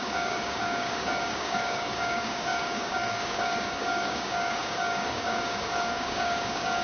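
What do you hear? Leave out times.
Railway level-crossing warning bell ringing over and over at an even pace with a steady two-note tone, over a constant hiss of rain.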